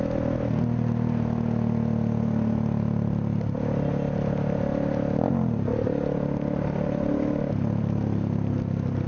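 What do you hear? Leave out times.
Motorcycle engine running on the move, its pitch stepping up and down several times as the rider shifts gears and eases on and off the throttle, over a steady hiss of wind and wet road.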